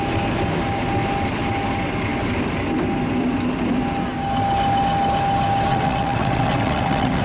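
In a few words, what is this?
diesel locomotive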